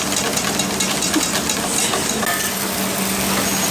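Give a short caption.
Wire whisk beating rapidly against a stainless steel bowl, a quick run of clicking scrapes. After a cut, a steady hum, and a metal sheet pan clattering as it slides out of an oven.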